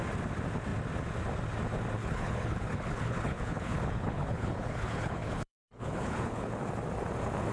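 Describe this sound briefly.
Sonalika 39 HP diesel tractor engine running steadily under way, heard from the driver's seat as a constant low drone.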